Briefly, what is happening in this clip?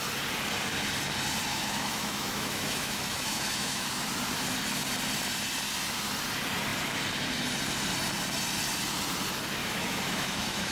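Diesel city buses and other traffic on a rain-soaked road: a steady engine hum under the hiss of tyres through standing water, the hiss swelling several times as vehicles pass.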